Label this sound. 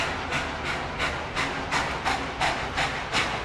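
steam locomotive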